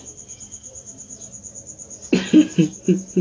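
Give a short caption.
Cricket chirping steadily.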